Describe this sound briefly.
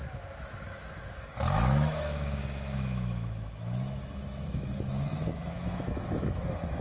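Off-road pickup truck engine revving hard in repeated rises and falls as the truck drives up a sand hill.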